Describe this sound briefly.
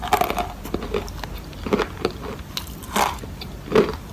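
Close-miked crunching and chewing of dry chunks of Turkistan white edible clay.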